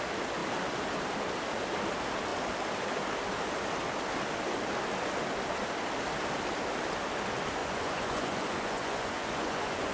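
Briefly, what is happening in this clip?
Trout stream rushing steadily over a rocky riffle.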